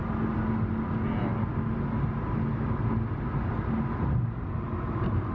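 Steady low road and engine rumble inside a moving car, with a constant hum.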